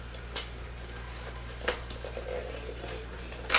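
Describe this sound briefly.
Shrink-wrapped cardboard trading-card boxes being torn open by hand: plastic wrap crinkling and cardboard ripping in scattered sharp rustles.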